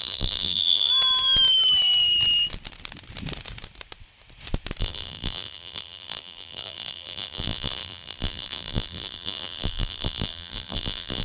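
Silver Streak ground fountain firework: a high whistle gliding steadily down in pitch that cuts off about two seconds in, over sharp crackling pops that keep going throughout.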